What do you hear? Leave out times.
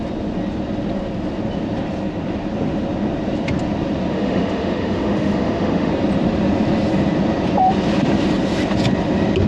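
A vehicle's cab noise as it drives slowly: a steady low rumble.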